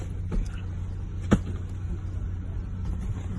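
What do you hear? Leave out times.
Steady low rumble of a car heard from inside the cabin.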